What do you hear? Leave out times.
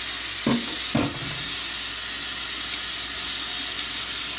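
A Nubatama Ume 2000-grit water stone being rubbed flat, a faint steady scraping of short strokes.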